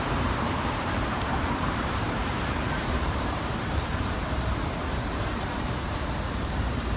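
Steady hum of road traffic, an even wash of noise with no single vehicle standing out.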